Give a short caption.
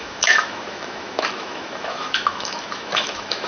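Close-miked eating sounds: a person chewing fried fish and rice, with irregular wet smacks and small clicks, and fingers squishing through rice.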